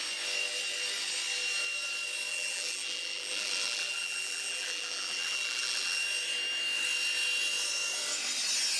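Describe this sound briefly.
Table saw ripping a floor board lengthwise, with a continuous sawing rasp over the motor's steady hum.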